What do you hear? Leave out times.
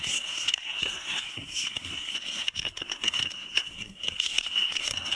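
Wind buffeting the microphone outdoors, with scattered crackling clicks and a steady high whine underneath.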